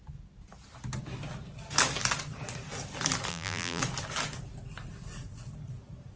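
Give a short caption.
A few soft clicks.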